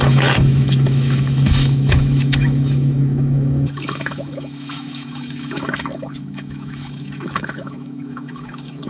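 A boat motor humming steadily, which drops to a much quieter hum about three and a half seconds in, with water lapping against the hull and scattered small clicks and knocks.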